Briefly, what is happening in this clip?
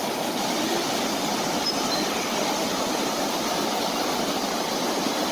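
A shallow river rushing over boulders in small cascades: a steady, even rush of water.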